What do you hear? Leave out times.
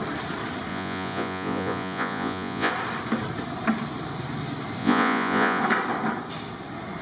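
Steel cooking pots knocking and clanking a few times over a steady background of wood fires and boiling water.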